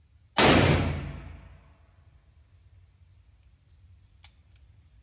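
A single shot from a Ruger .44 Magnum revolver about half a second in, a sharp crack that echoes and dies away over about a second in the indoor range. A couple of faint clicks follow a few seconds later.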